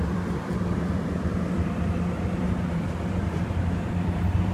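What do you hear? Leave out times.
MBTA diesel commuter train pulling away: the steady low drone of its diesel locomotive, with the rolling noise of the bi-level coaches.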